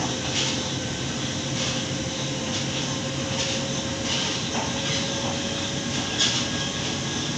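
Cabin sound of a Waratah Series 2 electric train running between stations. There is a steady low rumble from the wheels and running gear, a steady motor whine that rises slightly in pitch, and short high creaks every second or so.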